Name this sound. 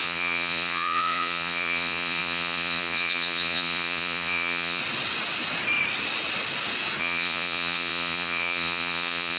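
insects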